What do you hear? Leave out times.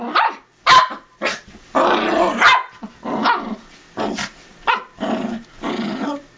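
Small dogs barking and growling in play.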